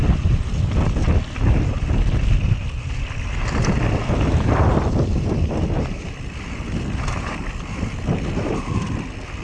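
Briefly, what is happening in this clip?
Mountain-bike ride-along sound from a Whyte G-170 enduro bike descending loose dirt and gravel singletrack. The tyres crunch over stones, the bike rattles and knocks over bumps, and wind buffets the action camera's microphone.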